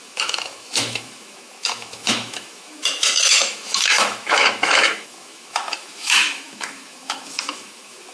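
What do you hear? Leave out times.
Large plastic toy building bricks clicking and clattering as hands rummage through a pile of pieces and snap bricks and gear wheels together.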